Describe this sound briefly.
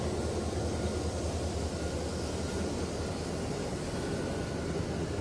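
Freight train led by an EMD GP16 diesel locomotive passing.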